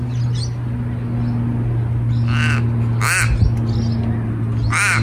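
Crow cawing: two caws close together about two and a half seconds in, and a third near the end, over a steady low hum.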